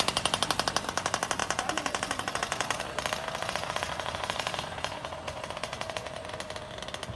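Bicycle freewheel hub ratcheting in rapid, even clicks as a wheel spins freely, the clicking slowly fading away.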